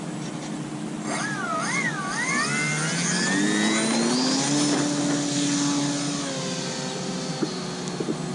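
Electric motor and propeller of a 1-metre foam-board RC biplane spooling up for takeoff: a whine that wavers in pitch at first, then rises steadily as the throttle is advanced and the plane accelerates. It then settles into a steadier, fainter drone as the plane climbs away.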